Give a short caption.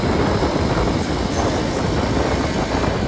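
Quad ATV engines running steadily while riding at speed on a dirt road, with a heavy rumble over the microphone.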